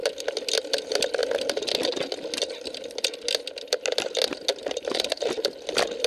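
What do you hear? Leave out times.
Mountain bike riding over rocky singletrack, heard through a bike-mounted action camera: continuous dense rattling and clicking from the trail chatter, with a steady rushing noise underneath.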